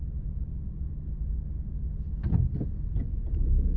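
Steady low rumble of a car driving, heard from inside the cabin, with a quick cluster of knocks and clicks about two and a half seconds in.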